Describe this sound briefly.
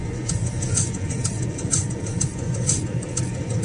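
A car being driven, its engine and road noise running steadily. A faint steady whine sits above it, and many short light ticks come at irregular intervals.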